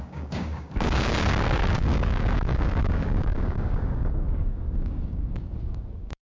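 A loud explosion bursts in about half a second in, after a few drum hits, and keeps rumbling and crackling for several seconds. It dies down a little, then cuts off abruptly near the end.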